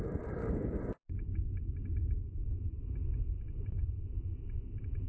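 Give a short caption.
Steady wind and road noise on a bike-mounted action camera's microphone while riding in a group.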